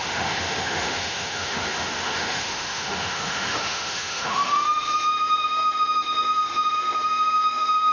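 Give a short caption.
Steam locomotive pulling a train past, with steam hissing.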